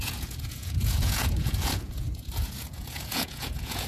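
Thin plastic bag crinkling and tearing as it is pulled open by hand, in a run of irregular rustling bursts, loudest about a second in.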